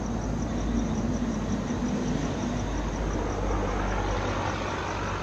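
Crickets chirping in a steady, evenly pulsing trill over a low, continuous rumble that grows brighter in the second half.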